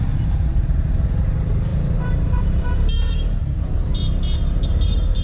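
Motorcycle riding through city traffic, heard from the rider's seat: a steady, loud engine and road rumble. Other vehicles' horns give several short toots around the middle and in the second half.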